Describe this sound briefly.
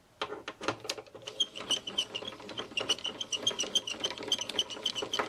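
Crank-style speed wrench with a 10 mm socket spinning out fan-shroud bolts: two runs of rapid, even clicking as it turns, with a couple of sharp knocks between them.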